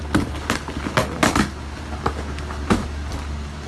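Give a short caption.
A parcel's plastic packaging being handled and opened by hand.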